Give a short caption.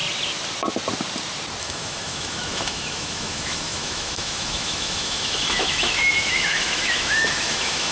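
A few sharp knocks as the back of a hatchet drives nails through a salmon fillet into a cedar plank, with birds chirping now and then.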